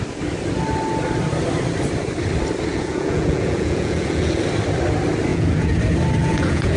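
Low rumbling outdoor background noise with no clear single source, getting louder about five and a half seconds in.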